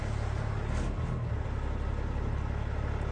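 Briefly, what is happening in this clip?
Caterpillar C15 (6NZ) diesel engine of a Peterbilt 379, heard from inside the cab as the truck moves at low speed, its revs rising and falling several times.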